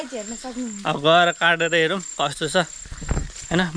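A steady high-pitched insect trill from crickets or similar insects in dense vegetation, running unbroken under a man's talking, with a brief low rumble of wind or handling a little after three seconds in.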